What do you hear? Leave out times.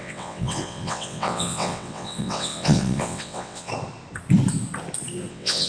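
Table tennis ball clicking off bats and table in quick rallies, echoing in a large sports hall, with indistinct voices around.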